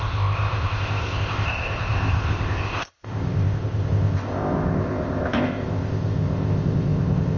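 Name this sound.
sliding door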